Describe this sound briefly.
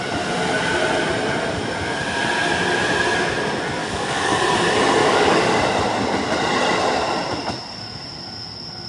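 Japanese railway level crossing warning bell ringing steadily throughout.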